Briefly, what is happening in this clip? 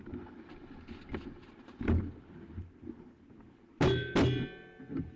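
Mountain bike setting off and riding over a bumpy, snowy trail, heard close up on the bike.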